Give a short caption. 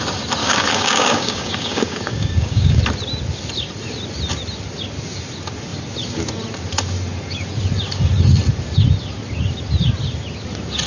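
Coil of black plastic irrigation pipe being handled and pulled loose.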